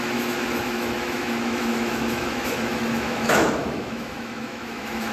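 Steady mechanical hum with a few held low tones, and one loud knock about three and a half seconds in.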